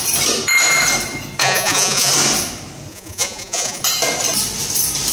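Stainless steel plate and small steel bowls clattering on a kitchen counter, with a few sharp knocks, over a steady rustling of plastic carry bags as takeaway food is unpacked.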